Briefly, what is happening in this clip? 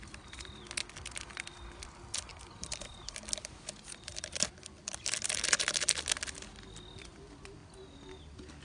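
Crinkling and crackling of a small plastic packet being torn open.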